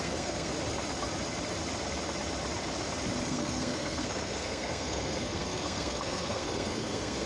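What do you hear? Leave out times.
A 27-station D-tooling double-sided rotary tablet press running with its dust extraction unit, giving a steady, even mechanical noise.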